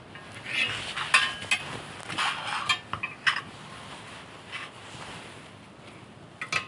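Pliers working a length of stiff metal wire: a run of metallic clinks and scrapes for the first few seconds, then a few scattered clicks, two close together near the end.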